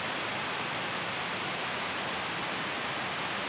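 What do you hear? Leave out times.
Steady, loud rush of a fast-flowing, swollen river.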